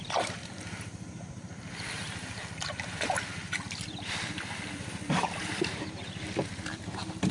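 Fishing line hauled hand over hand over the side of a small boat, with a few irregular splashes, drips and knocks, over a steady low hum.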